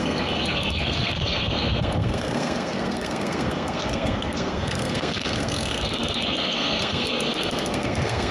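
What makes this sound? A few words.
water splash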